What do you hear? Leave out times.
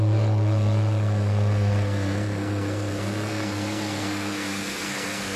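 Multi-engine modified pulling tractor's supercharged engines at full throttle under load as it pulls the sled.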